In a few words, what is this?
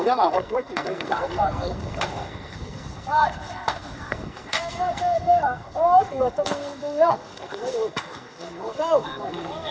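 stones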